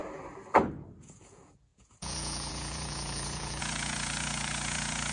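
Two heavy knocks about a second apart, each ringing out and fading, the second the louder; then, from about two seconds in, the Wood-Mizer LT15 sawmill's engine running steadily.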